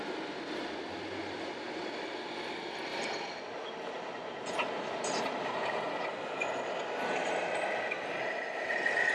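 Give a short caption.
Busy exhibition-hall noise: radio-controlled model trucks driving on an indoor layout, with a steady mechanical hum and crowd hubbub, changing abruptly a couple of times.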